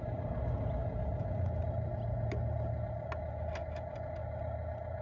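Toy RC rear-loader garbage truck humming steadily with an idling-engine sound, with a few sharp plastic clicks about midway as a small bin is hooked onto its rear lift arm.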